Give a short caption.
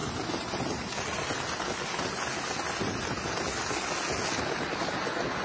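A burning stock of fireworks going off all at once: a dense, unbroken crackle of many bangs and bursts.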